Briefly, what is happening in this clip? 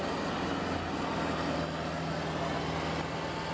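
Engine of a Crown Sumo 106 hp tracked rice combine harvester running steadily under load as the machine crawls through deep paddy mud, a constant engine drone.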